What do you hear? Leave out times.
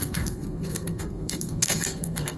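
Clear adhesive tape and plastic drinking straws being handled and taped together by hand.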